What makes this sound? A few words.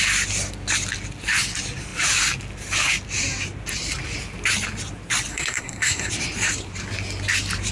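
rustling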